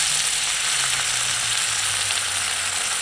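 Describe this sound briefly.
Hamburger steak frying quietly in an iron frying pan, with scattered small crackles.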